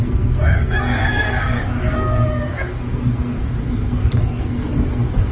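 A rooster crowing once: a single drawn-out call of about two seconds, starting about half a second in and trailing off on a falling note, over a steady low hum.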